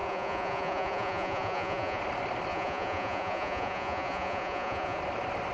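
Large bus diesel engine idling steadily.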